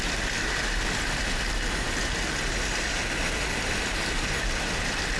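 Steady wash of the sea against a rocky shore, an even hiss with no breaks.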